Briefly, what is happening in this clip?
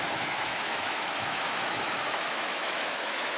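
Hail and rain falling hard: a dense, steady patter of many small impacts on roofs and surfaces.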